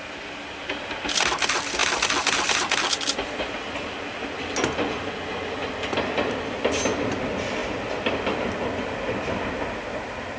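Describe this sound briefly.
Two-car diesel railcar train running past: engine drone under the wheels clicking and clattering over the rail joints.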